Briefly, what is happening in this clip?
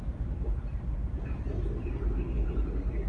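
Steady low rumble of city street traffic, heard from a car driving slowly along a busy street.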